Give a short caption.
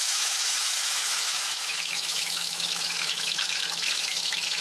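Chicken pieces deep-frying in vegetable oil in a wok: a dense, steady sizzle and crackle of bubbling oil over a low steady hum.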